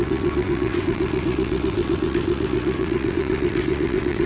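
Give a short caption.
Tractor diesel engine idling steadily with an even, rapid chug.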